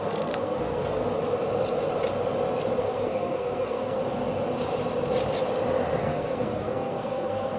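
Steady whir of an inline duct exhaust fan, with a few light clinks and scrapes as the microwave kiln's parts are lifted and handled.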